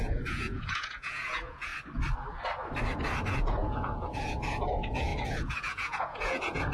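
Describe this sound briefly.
Aerosol can of matte black 2-in-1 primer and paint spraying in short hissing bursts onto the case panels, with scattered clicks.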